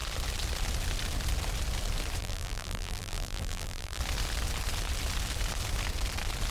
Soundscapes > Nature
Hail and Snow on Tent
This is a recording of a snowstorm from within a tent at base camp on Toubkal, Morocco. The equipment used was a pair of Primo EM272s slung from the washing line just below the ceiling of the tent and recorded into a Zoom F3. Recording made 13th - 14th May, around midnight. The intensity of the storm ebbs and flows with greatest intensity near the start. Other sounds heard are the wind flapping the walls of the tent and the roar of the nearby river in the Mizane Valley (Oued Rheraya). Voices heard are some noisy Lithuanians in a neighbouring camp. There are also occasional voices speaking Arabic. This was recorded during the night so I'm afraid I fell asleep during the recording and some of that is heard - I don't snore though. The picture shown is from the tent earlier in the day before the snowing started.
snow, weather, snowstorm, hailstones, campsite, tent